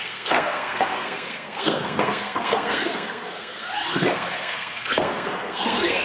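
RC monster trucks driving on a concrete floor: motor whine rising as they speed up, tyre noise, and several sharp knocks as the trucks hit and land off the wooden ramps.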